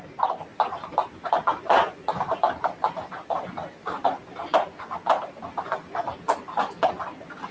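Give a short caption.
Jump ropes hitting the foam mats and feet landing as several people skip rope.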